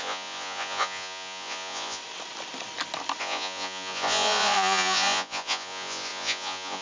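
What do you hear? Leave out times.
Cordless drill spinning a Forstner bit through a Kreg concealed-hinge jig, boring hinge-cup pockets in plywood.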